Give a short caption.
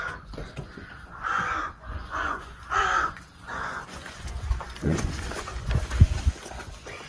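An animal repeating short, harsh calls many times in a row.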